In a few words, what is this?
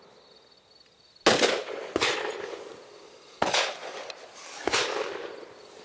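pistol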